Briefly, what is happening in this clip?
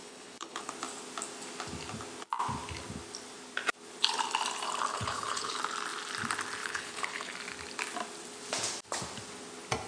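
Liquid poured into a ceramic mug of instant coffee, the pour rising slightly in pitch as the mug fills, with a few short clinks and knocks of cup and spoon around it.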